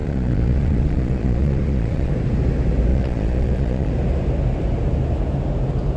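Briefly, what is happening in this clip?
Distant engine noise.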